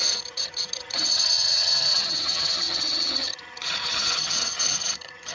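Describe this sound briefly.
Hooker Electric 80W motor on an International 80 big-game fishing reel winding in line under load from a dog tugging on the other end.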